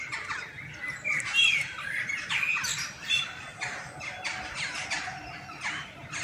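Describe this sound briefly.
Many songbirds twittering and chirping, with dense, overlapping high calls throughout.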